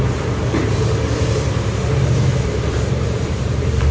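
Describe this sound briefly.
A steady low mechanical rumble.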